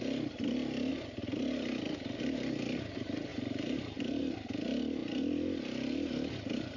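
2021 Sherco 300 SEF Factory's 300 cc four-stroke single-cylinder dirt-bike engine under repeated on-off throttle at trail speed, its pitch rising and falling again and again.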